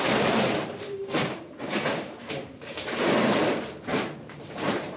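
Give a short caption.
Rustling and crinkling of red covers as they are shaken out and folded, with several sharp flaps and crackles scattered through it.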